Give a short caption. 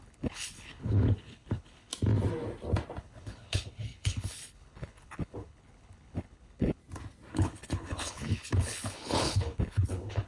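Loose planner pages being slid, lifted and set down on a table by hand: paper rustling and swishing with soft knocks and a few sharp clicks, in several bursts with short pauses between.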